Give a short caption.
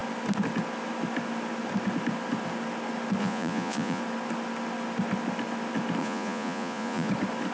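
Computer keyboard keys clicking irregularly in short runs as text is typed, over a steady low hum.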